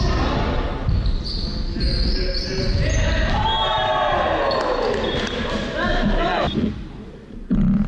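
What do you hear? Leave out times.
Indoor volleyball rally sounds in a large, echoing gym: the ball being hit and striking the floor in sharp thuds, with players and spectators calling and shouting almost all the way through.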